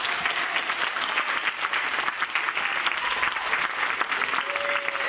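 Theatre audience applauding: dense, steady clapping at the curtain call.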